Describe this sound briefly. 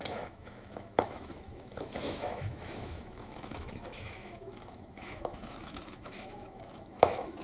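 Scissors cutting through stiff roller blind fabric: irregular snips and the scrape of the blades sliding along the sheet.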